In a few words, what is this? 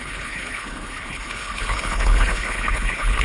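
drift trike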